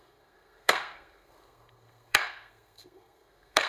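Practice swords hitting each other in a block-and-strike drill: three sharp cracks, evenly spaced about a second and a half apart, each ringing off briefly.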